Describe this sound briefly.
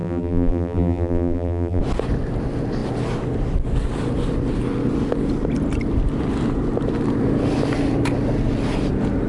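Wind buffeting the camera microphone.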